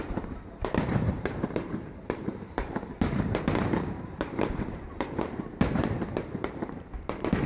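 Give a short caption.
Aerial fireworks display.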